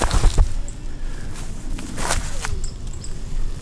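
Footsteps through grass and leafy weeds, with a few irregular rustles and knocks from a hand-held camera swinging with each step.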